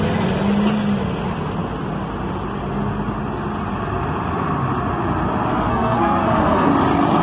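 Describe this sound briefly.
Street traffic.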